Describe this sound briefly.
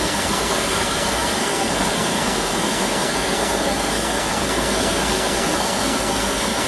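Handheld gas blowtorch burning steadily, a continuous hissing rush, as its flame heats a wet copper pipe joint for soldering with water still running through the pipe.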